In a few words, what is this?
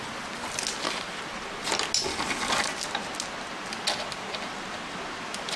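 hammer drill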